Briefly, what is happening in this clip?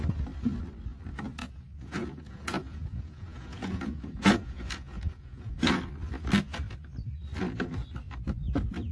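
Scissors snipping through a clear plastic bottle.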